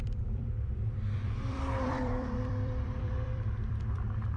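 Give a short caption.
Steady low rumble of wind and road noise on a bicycle-mounted action camera riding along a paved road.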